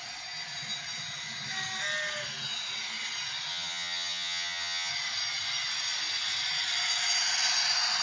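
Bachmann Class 57 model locomotive's DCC sound decoder playing diesel engine sound through its small onboard speaker, mixed with the rattle of the model's wheels on the track. The sound grows louder as the train comes closest near the end. About one and a half seconds in, a short two-note horn sounds, high then low.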